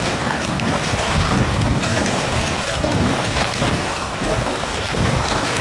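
Wind blowing on the microphone, with small waves lapping at the shore of a choppy lake. A few short clicks, the loudest a little under four seconds in.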